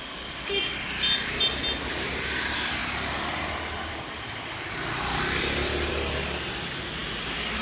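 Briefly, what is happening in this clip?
Road traffic on a busy town street: motorbikes, cars and a small delivery truck passing.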